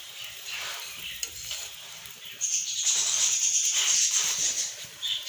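Aloo paratha sizzling on a hot iron tawa as it is pressed and turned with a metal spatula; the sizzle grows much louder about two and a half seconds in and holds for a couple of seconds before easing off.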